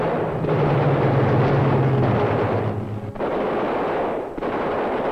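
Rapid machine-gun fire in long bursts broken by brief pauses, over a low drone that fades after about three seconds.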